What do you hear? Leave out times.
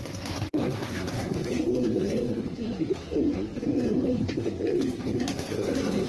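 Domestic pigeons cooing.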